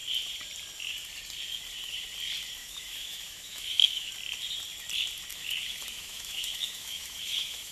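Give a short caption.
Night chorus of insects and frogs: a dense, fast high-pitched trilling and chirping.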